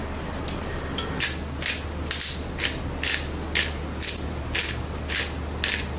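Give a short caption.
Pepper mill grinding black pepper.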